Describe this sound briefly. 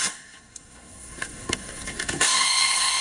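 Pneumatic air ratchet tightening pinch bolts on the boat's engine mount trunnions.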